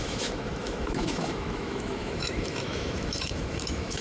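Scattered light clinks, taps and rattles of metal and plastic tools and junk being picked up and shifted by hand in a pile, a few more of them close together near the end.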